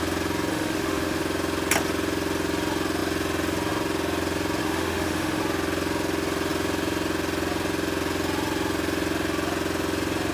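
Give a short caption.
Boat's outboard motor running at a steady, unchanging speed.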